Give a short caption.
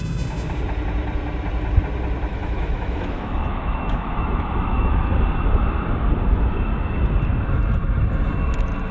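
An engine running steadily with a low rumble, with scattered short clicks and rattles.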